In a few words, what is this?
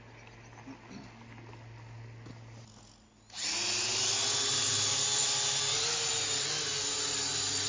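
drone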